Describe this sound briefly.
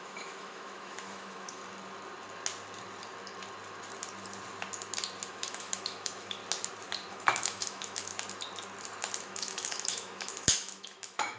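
Oil heating in an empty nonstick frying pan on an electric hob.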